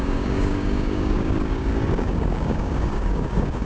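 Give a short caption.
KTM RC 200's single-cylinder engine running as the motorcycle rides along.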